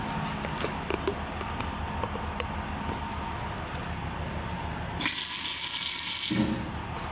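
Faucet on a stainless steel sink running water into the basin for about a second and a half. The water starts and stops abruptly.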